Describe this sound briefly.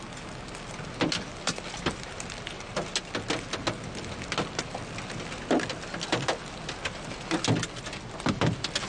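Heavy rain falling, with large drops striking close by as irregular sharp taps over a steady hiss.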